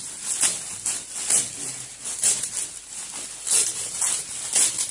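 Plastic courier mailer being torn open and crinkled by hand, a string of short sharp rustles and rips roughly once a second.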